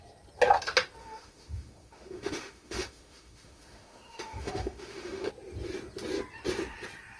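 Firewood crackling and popping in the clay stove under a pan of heating oil, in irregular sharp clicks, the loudest cluster about half a second in.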